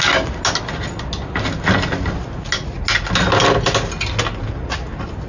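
Scattered light metallic clicks and clinks of hand tools working on a bicycle's rear axle and chain, with a brief rattle a little past halfway.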